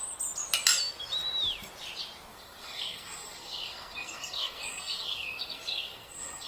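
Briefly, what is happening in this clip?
Several small birds singing and chirping without a break, with a few sharp clinks of metal utensils and dishes.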